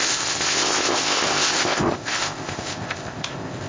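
Cardboard box and packaging rustling and crinkling as they are handled, with scattered clicks and knocks; the rustling dies down about two and a half seconds in, leaving occasional light knocks.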